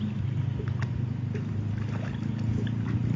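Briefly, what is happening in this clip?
Small paddy-field frogs calling.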